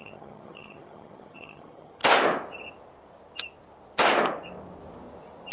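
Two gunshots from a 7.5-inch AR-15 pistol in 5.56, about two seconds apart, each ringing out in an echo for about half a second.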